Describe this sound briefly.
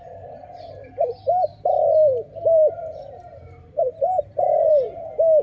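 Spotted dove cooing.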